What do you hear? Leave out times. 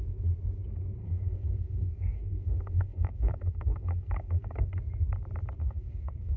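Low rumble of tyre and road noise inside a moving car.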